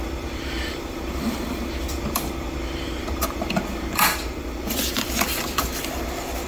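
Light clicks and rustling of handling at the sewing machine as the sewn Sunbrella strip is pulled out from under the presser foot, with one sharper click about four seconds in. The machine itself is not running.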